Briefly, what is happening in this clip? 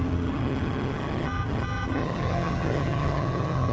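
Car engine holding steady revs.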